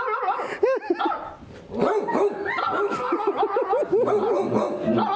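Two people imitating dogs with their voices, barking and yelping back and forth at each other in quick, arching yelps, like two dogs quarrelling, with a brief pause about one and a half seconds in.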